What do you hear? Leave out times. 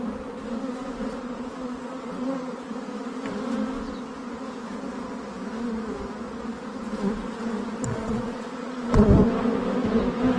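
Honeybees buzzing in front of their hive entrance: the steady, low drone of many bees in flight at a busy hive.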